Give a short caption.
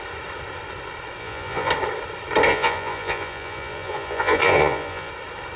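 Knocking and clatter at a hotel room door, in several short bunches of sharp knocks.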